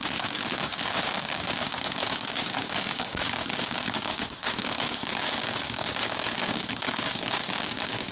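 A "Desert Sky" ground fountain firework spraying sparks, with a dense crackle and hiss that starts abruptly and keeps going, plus one sharp pop about three seconds in.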